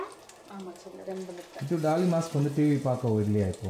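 Indistinct voices over a steady sizzle of oil frying in a pan. The voices start about a second in and are loudest from about halfway.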